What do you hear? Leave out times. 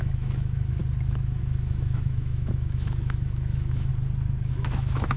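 A 4x4's engine running steadily at a low hum.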